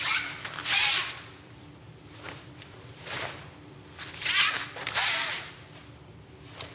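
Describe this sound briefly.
A karateka's sharp, hissing exhalations and the swish and snap of the cotton gi, timed with the punches and blocks of a kata: about a dozen short bursts, some in quick pairs. A low steady hum runs underneath.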